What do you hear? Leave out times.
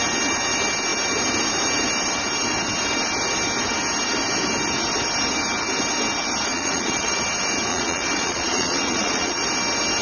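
Steady engine and rushing-air noise of aircraft in flight, heard from aboard an aircraft, with thin steady high whines over an even roar-free hiss and no clear rotor beat.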